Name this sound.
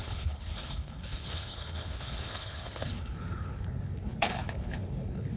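frying food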